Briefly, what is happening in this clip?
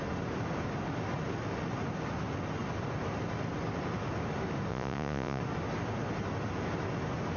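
Bugatti Veyron at full speed heard from inside the cabin: the quad-turbocharged W16 engine running flat out under heavy wind and tyre noise, loud and steady with no change in pitch.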